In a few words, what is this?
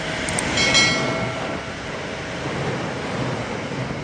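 train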